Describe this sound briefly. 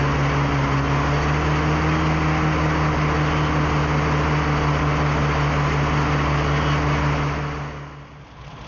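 Oliver 880 tractor's six-cylinder engine running steadily under load while pulling a grain drill, heard close up, its pitch holding nearly even with small dips.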